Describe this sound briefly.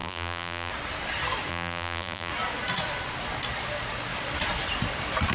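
Scattered, irregular clicks of a computer mouse and keyboard over a steady low hiss.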